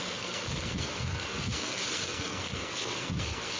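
Plastic wrapping crinkling and rustling as a bed study table is handled inside it, with a few dull bumps.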